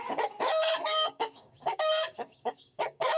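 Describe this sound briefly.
Rooster and hens calling almost without a break: clucking and cackling in quick runs of notes, with crowing mixed in and a few short pauses.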